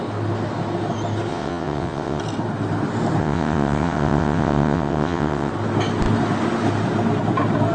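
A fishing boat's diesel engine running with a steady low drone. A single sharp knock sounds about six seconds in.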